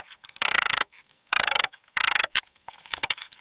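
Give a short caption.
Hammer driving nails into a wooden cabin floor: an irregular run of short knocks and scrapes that cut in and out.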